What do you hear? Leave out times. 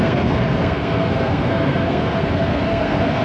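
Electric passenger train running along the track, heard from inside the carriage: a steady rumble and hiss with a faint whine that rises slowly in pitch.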